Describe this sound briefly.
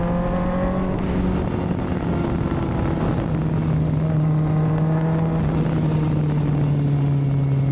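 2023 Kawasaki Ninja ZX-4RR's 399 cc inline-four running through an SC Project aftermarket exhaust under way.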